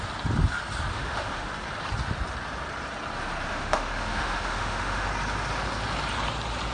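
Heavy tractor unit hauling a loaded low-loader trailer, its diesel engine running as it drives slowly past, with wind buffeting the microphone. A sharp click comes about three and a half seconds in, and a steady low engine rumble holds from then on.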